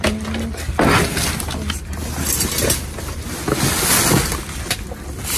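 Plastic wrapping and trash bags crinkling and rustling as items are handled and shifted, in uneven bursts with a sharper crackle about a second in.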